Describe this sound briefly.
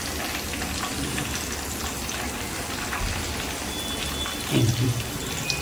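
Marinated chicken pieces frying in shallow oil in a kadhai, a steady soft sizzle, the pieces fried through.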